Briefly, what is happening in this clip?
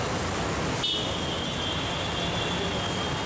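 Steady low rumble and hiss of a busy dosa griddle counter, with no speech.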